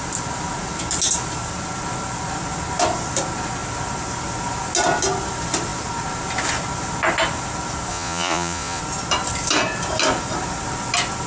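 Stainless steel beaker clinking and knocking against the metal of a critical point dryer's chamber as it is handled and raised into place around it: scattered sharp metallic clinks over a steady hum.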